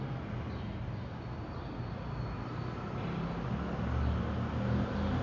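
Steady low rumble and hiss of background noise, with no distinct event standing out.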